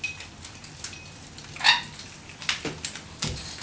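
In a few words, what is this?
parrot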